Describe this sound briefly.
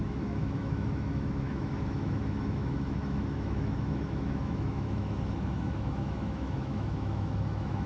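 Steady cabin drone of a Boeing 757-300 in its climb after takeoff, heard from a window seat over the wing: jet engine noise and rushing air, with a steady low hum under it.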